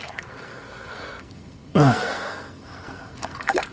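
A man's strained gasp or grunt about two seconds in, falling in pitch. He is straining as he leans over the side of the boat to reach a hooked smallmouth bass. A few short faint squeaks follow near the end.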